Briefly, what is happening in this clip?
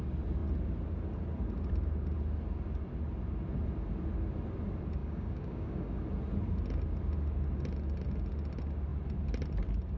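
Car driving on a city road, heard from inside the cabin: a steady low rumble of engine and tyres, with a few brief clicks now and then.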